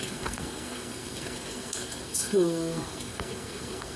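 Kitchen tap running steadily into a sink, with two sharp clicks in the second half.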